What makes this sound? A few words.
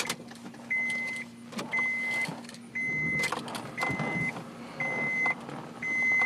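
car chime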